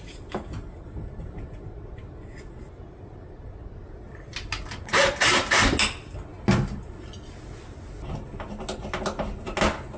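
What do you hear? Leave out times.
Hand tool tapping at wall anchors in a tiled wall.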